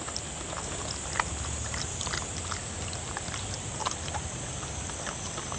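Dog eating a wet meal of seaweed soup from a dish, lapping and chewing with many small, irregular wet clicks and smacks.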